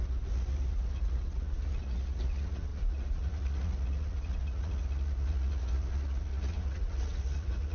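Heavy truck's diesel engine running steadily on the road, a loud low drone with no change in pitch.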